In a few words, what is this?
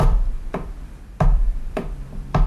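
controller buttons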